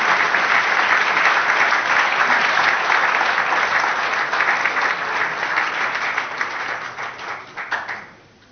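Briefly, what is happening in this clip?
Audience applause.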